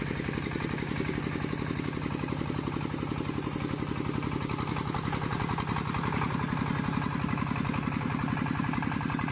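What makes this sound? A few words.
engine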